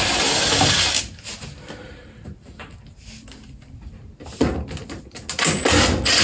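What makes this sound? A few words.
power driver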